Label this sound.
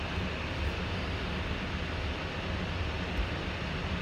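clicks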